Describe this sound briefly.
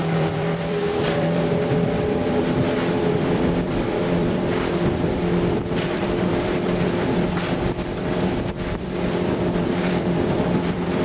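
Suzuki 70 hp outboard motor opened up to full throttle.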